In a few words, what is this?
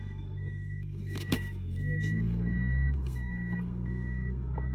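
reversing beeper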